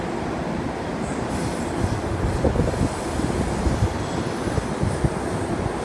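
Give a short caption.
Electric passenger train running through the station.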